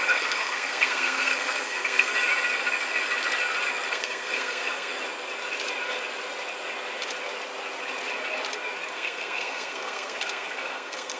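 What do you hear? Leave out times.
Railway turntable rotating with an electric locomotive on it: the turntable's drive machinery runs with a steady whine of several tones over a mechanical grinding noise, easing slightly as it goes.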